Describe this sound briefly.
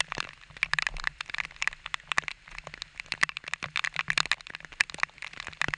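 Raindrops and waterfall spray striking a GoPro Hero 4's waterproof housing in dense, irregular taps, over a steady hiss of falling water.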